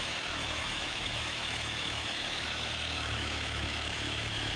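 Power saw with a coarse-toothed wood-cutting blade cutting steadily through thin steel exhaust pipe. The big wood teeth make the cut slow going on metal.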